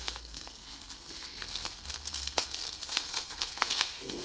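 Plastic bag and bubble wrap crinkling and crackling as they are handled and opened by hand, with many sharp, irregular crackles.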